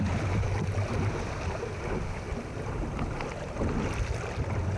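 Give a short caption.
Wind buffeting the microphone over water rushing and splashing along a small sailboat's hull while it sails.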